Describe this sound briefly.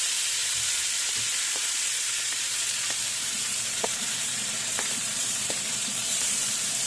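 Floured salmon steak frying in hot oil in a wok: a steady sizzle.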